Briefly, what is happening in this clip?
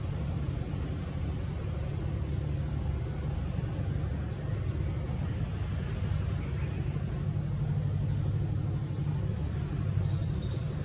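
Chorus of forest insects: a steady high-pitched shrill with a fast pulsing trill just below it, over a low steady hum.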